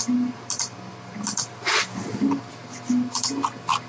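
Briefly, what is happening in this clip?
Computer keyboard and mouse clicks: a dozen or so light, irregular clicks at low level.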